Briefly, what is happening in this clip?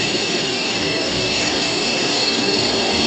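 Electric locomotives moving slowly through a rail yard: a steady high-pitched whirr of running equipment.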